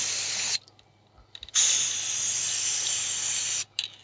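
Aerosol spray-paint can spraying paint onto a tub of water for hydro dipping, in two bursts: one stops under a second in, and a longer one of about two seconds starts just before the middle.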